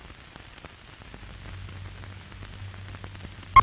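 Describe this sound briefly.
Old film leader soundtrack.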